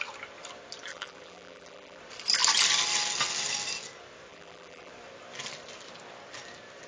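Warm cream pouring into a glass bowl with light clinks, then dark couverture chocolate callets tipped in from a small glass cup, clattering and splashing into the cream for about a second and a half, the loudest part. A few faint clicks follow.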